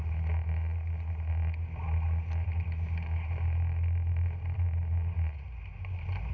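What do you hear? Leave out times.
Small boat's motor running hard as the boat pushes through marsh grass. Its note holds steady.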